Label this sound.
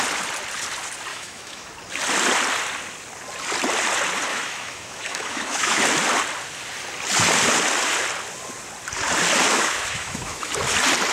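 waves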